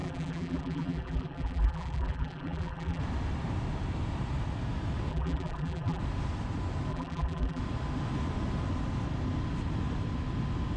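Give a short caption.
Honda 400X motorcycle's parallel-twin engine running steadily while riding, with wind and road noise.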